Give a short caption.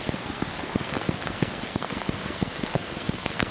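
Surface noise of an early Movietone optical sound-on-film track.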